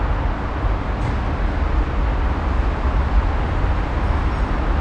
Düsseltal, Düsseldorf, Deutschland - Düsseldorf, ice stadium, empty hall
Inside the old Ice Stadium of Duesseldorf. The hall is empty and you hear the sound of the the street traffic from the nearby street and water streams as some workers clean the walk ways with a hose pipe.
This recording is part of the exhibition project - sonic states
soundmap nrw -topographic field recordings, social ambiences and art places
Düsseldorf, Germany, 11 December 2012